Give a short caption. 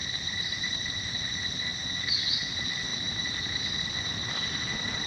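Steady high-pitched drone of forest insects, one unbroken tone with a fainter lower tone beneath it.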